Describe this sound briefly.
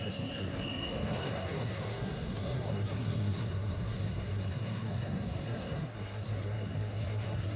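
Freight cars of a CSX intermodal train rolling past: a steady loud rumble of steel wheels on rail.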